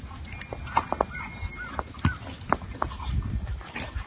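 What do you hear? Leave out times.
Two dogs playing rough in snow: scattered scuffles and footfalls.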